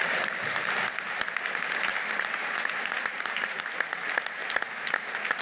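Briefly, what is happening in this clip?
A large crowd applauding.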